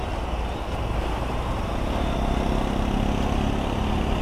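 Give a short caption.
Motorcycle engine running at road speed, with wind rushing over the microphone and traffic around.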